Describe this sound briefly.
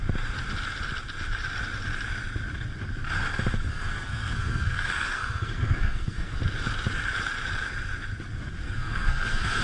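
Skis running and carving on the piste, with wind buffeting the camera microphone.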